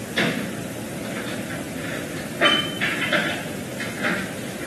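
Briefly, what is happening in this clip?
A few scattered knocks and clatters over a faint steady background.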